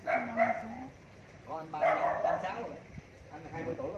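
Dogs barking in short bouts, one just after the start and a longer one about two seconds in.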